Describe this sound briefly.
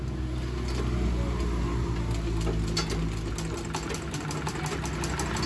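Black Singer sewing machine running steadily while stitching a seam in bed-sheet fabric: a low mechanical hum with fast, fine needle ticks.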